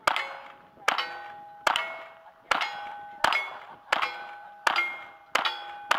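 A lever-action rifle fired in rapid succession: nine shots at an even pace, under a second apart. Each shot is followed at once by the ringing clang of a hit steel target.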